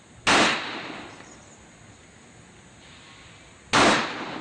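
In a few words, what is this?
handgun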